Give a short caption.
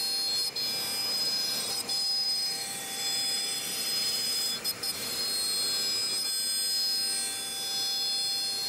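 CNC router spindle whining at a steady high pitch as the bit mills pockets into a wooden board, with a few brief dips in level.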